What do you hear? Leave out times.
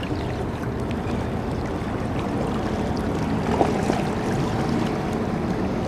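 Steady wash of water and wind noise.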